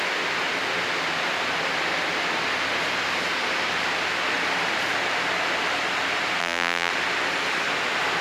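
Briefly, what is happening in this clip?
Steady, even hiss of indoor room noise.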